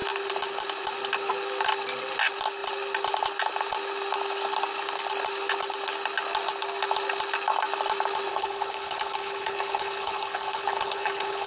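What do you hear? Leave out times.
Chef's knife chopping butternut squash on a wooden chopping board.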